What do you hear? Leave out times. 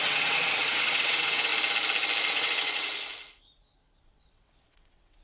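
Makita angle grinder with a flap disc grinding steel, steady and loud.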